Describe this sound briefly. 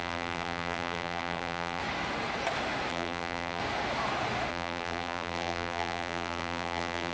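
San Francisco cable car rolling along its street track toward and past, amid steady city traffic noise. Faint voices mix in.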